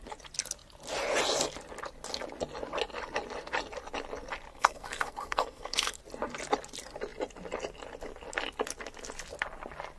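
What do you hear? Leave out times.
Close-miked eating of chicken biryani by hand: wet chewing, lip smacks and squelching of rice mixed with gravy, a dense run of small clicks throughout.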